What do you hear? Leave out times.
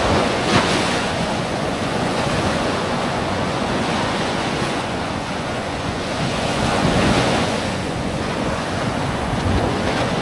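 Sea waves breaking and washing onto a sandy beach in steady, swelling surges, with wind buffeting the microphone.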